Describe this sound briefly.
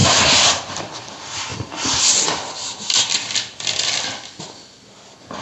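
Handling noise from fitting self-adhesive flexible plastic quarter round: irregular rustling and rubbing as the backing liner is peeled off and the trim is pressed along the floor edge by hand.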